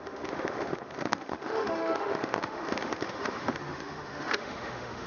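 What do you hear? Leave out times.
Road noise and rattling picked up by a camera mounted on a moving bicycle: a steady rumble and hiss full of small clicks and knocks from the bike and mount over the pavement.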